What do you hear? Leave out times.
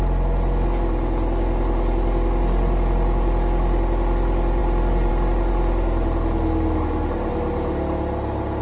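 BMW M135i F40's 2.0-litre turbocharged four-cylinder idling steadily just after start-up, heard from the rear through a freshly fitted Cobra Sport GPF-back exhaust.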